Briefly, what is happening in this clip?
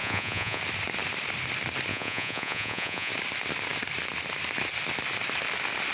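Heavy rain falling steadily on leaves and wet ground, an even hiss.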